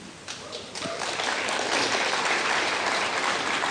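Audience applauding: after a brief hush, the clapping comes in about a second in and goes on steadily and fairly faintly.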